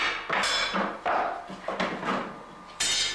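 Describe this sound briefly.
Hammer blows on a wooden herring barrel as a cooper sets it up.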